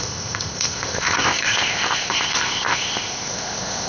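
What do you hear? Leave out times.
Scattered plastic clicks and rustles as a collapsible gravity-filter water bag and its hose are handled.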